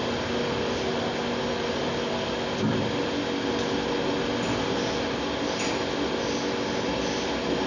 Porto, Rua de Miguel Bombarda - lavandaria olimpica
at the door of a laundry business. small room, a table for taking orders, one old, run-down, commercial washing machine doing it's cycle, puffing and steaming.
Porto, Portugal, 30 September